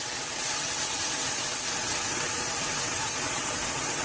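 Raw chinigura rice pouring from a stainless steel colander into hot oil and fried spice paste in a pot, frying with a steady sizzling hiss.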